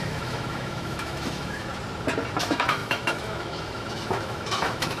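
Metal spatula scraping and clicking against a wide pan as a large peanut pancake is loosened and lifted out. There is a cluster of scrapes about two to three seconds in, and a shorter one near the end, over steady background noise.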